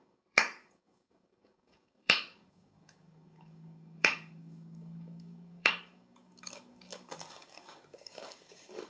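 Four loud, sharp mouth pops, one every second and a half to two seconds, with a low steady hum under the middle stretch; from about six and a half seconds in they give way to softer wet mouth clicks and smacking.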